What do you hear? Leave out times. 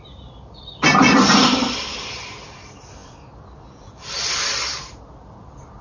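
A lifter's forceful, straining breaths under a heavy 120 kg bench press.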